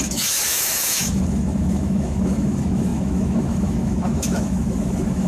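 Diesel engine of a TU2 narrow-gauge locomotive running steadily, heard from inside the cab while the locomotive moves slowly. About half a second in there is a hiss lasting roughly a second, and another begins right at the end.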